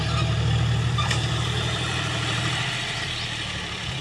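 John Deere tractor's diesel engine running steadily as the tractor works loose soil with its rear blade. The engine note gets a little quieter after about two and a half seconds.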